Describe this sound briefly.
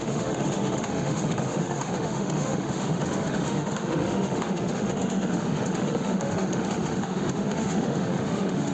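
Web-fed newspaper printing press running at speed, the paper web feeding through its rollers and folder: a loud, steady mechanical noise with no break.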